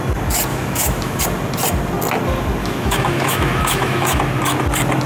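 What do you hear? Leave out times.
Hand ratchet backing out the bolts that hold the bumper cover to the car: irregular short bursts of ratcheting clicks as the handle swings back and forth.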